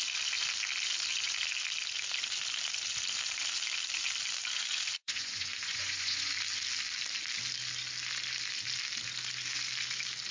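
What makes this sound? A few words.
mortar and pestle; sizzling chicken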